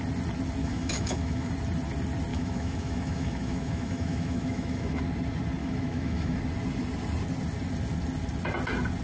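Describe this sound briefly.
Chicken and vegetables braising in soy sauce in a pot on a gas burner, simmering with a steady low rumble.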